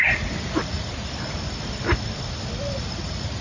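A single short, high-pitched, bird-like animal call lasting about half a second just after the start, its source unidentified, followed by a couple of faint ticks.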